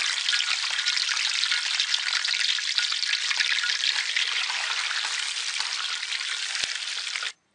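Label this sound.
frying fish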